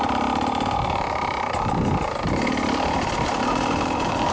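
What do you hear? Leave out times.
Beta 300 RR two-stroke enduro motorcycle engine running steadily at low revs while being ridden over rough ground. A few dull thumps come through.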